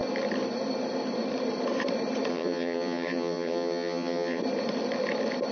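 Typing on a MacBook Pro laptop keyboard: soft, irregular key clicks, one a little louder near the end, over a steady background hum.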